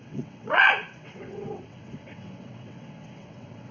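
Dachshund barking once, about a second in, at a crawfish it is confronting; the rest is faint.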